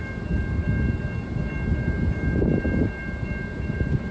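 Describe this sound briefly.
CN freight cars rolling slowly through a grade crossing, the wheels clattering and thumping over the rails. A steady high ringing from the crossing-signal bell sounds over it.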